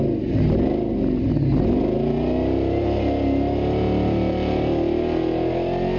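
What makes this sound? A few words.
truck engine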